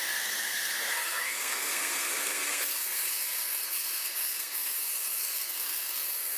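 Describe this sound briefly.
Milwaukee M18 Fuel rear-handle cordless circular saw cutting through wood. Its motor whine sags several times as the blade bites and loads.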